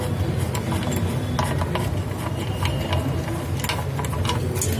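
Engine-oil drain plug being unscrewed by hand from a Mercedes-Benz ML 250 CDI's sump: scattered faint metallic clicks over a steady low hum.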